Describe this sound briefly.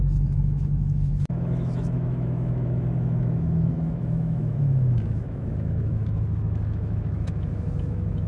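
Chevrolet Camaro's engine running under way, heard from inside the cabin over road noise.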